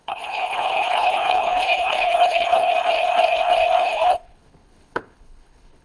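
Unglazed foot of a fired stoneware mug being ground against another fired pot, a steady gritty scrape of about four seconds that stops abruptly. This smooths the rough, untrimmed bottom. Two light knocks follow near the end as the mugs are set down.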